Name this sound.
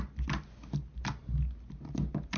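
slime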